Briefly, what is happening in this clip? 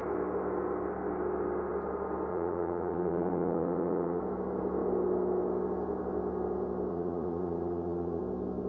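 A gong being played continuously: a dense, sustained wash of many overlapping ringing tones.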